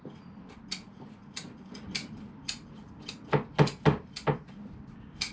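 Metal bonsai tools clicking and scraping as they work through the roots of a root-bound tree in its pot. Irregular sharp clicks, with a quick run of them a little past halfway.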